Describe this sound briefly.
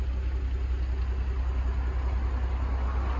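Steady low rumble.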